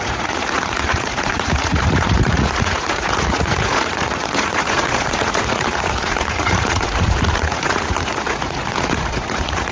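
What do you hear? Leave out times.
Steady rain falling and pattering on surfaces, a dense hiss full of individual drop strikes.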